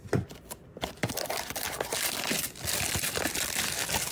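Plastic shrink wrap being torn and crinkled off a trading-card blaster box, a few light clicks and then a dense crackle from about a second in.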